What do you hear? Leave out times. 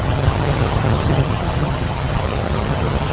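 Wind buffeting the microphone: a steady, uneven rush with a heavy low rumble.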